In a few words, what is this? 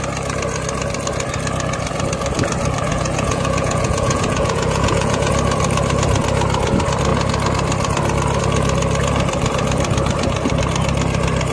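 tractor engine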